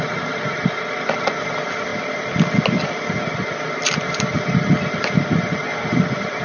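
Light handling noises of a smartphone being unboxed: the cardboard retail box sliding open, rustling, and a few small clicks and taps, the sharpest about three and a half seconds in. A steady fan-like hum runs underneath.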